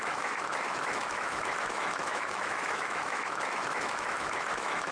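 Audience applauding: a steady, dense clapping of many hands.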